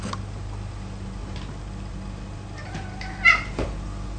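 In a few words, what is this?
cat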